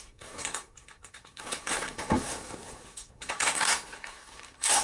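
Clicks and rattles of a magazine change on a replica Howa Type 89 rifle, ending near the end in a sharp snap as the bolt release lever lets the bolt go forward.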